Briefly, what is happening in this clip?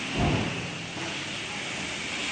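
Precision stamping press on a stainless steel coil feeding line, running automatically.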